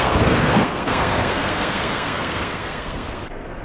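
Shallow surf washing in over the sand at the water's edge, a steady rush of water that swells louder in the first second. About three and a half seconds in the sound suddenly turns duller.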